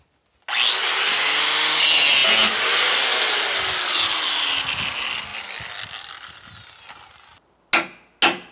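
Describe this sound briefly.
A couple of clanks.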